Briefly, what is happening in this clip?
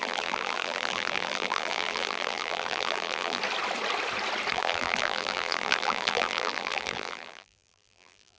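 Shallow stream running over rocks.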